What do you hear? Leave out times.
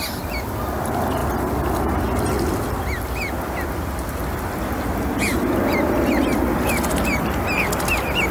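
Ducklings peeping.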